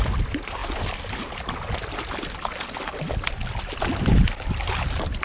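Water splashing and gurgling, full of small crackles, with gusts of wind rumbling on the microphone, strongest about four seconds in.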